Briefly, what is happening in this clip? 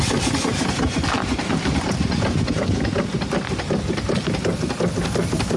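Blackstaff steeple compound steam engine running steadily with a fast, even beat, turning the launch's propeller in open air out of the water.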